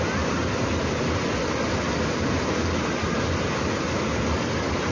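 Rushing floodwater of a swollen river, a steady, even rush with no breaks.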